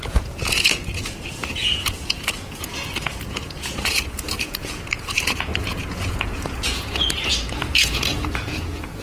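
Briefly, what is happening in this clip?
A schnauzer gnawing a knotted rawhide chew bone: faint, irregular crunching and tearing clicks of teeth working the hard rawhide, coming in spells with short pauses between.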